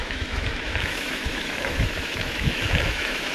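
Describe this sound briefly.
Mountain bike rolling downhill on a rough dirt trail: a steady crackling hiss from the tyres.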